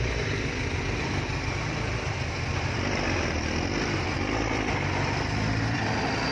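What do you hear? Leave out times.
Diesel engines of heavy construction machinery running steadily.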